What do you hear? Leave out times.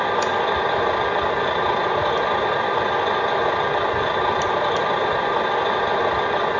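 Servonaut sound module in a 1/14-scale Volvo FH16 RC truck playing a steady truck diesel idle through its small speaker, with a few faint sharp ticks scattered through it.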